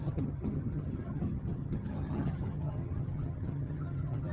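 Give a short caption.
Narrow-gauge passenger train running along the track, a steady rumble and rattle with scattered clicks from the wheels and carriage.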